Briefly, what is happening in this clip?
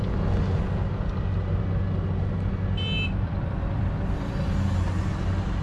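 Diesel engines of a Caterpillar hydraulic excavator and a Scania dump truck running steadily as the excavator swings and works its bucket.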